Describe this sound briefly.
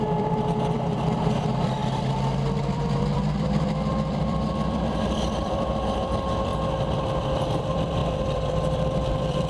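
EMD MP15DC diesel switcher locomotive running close by.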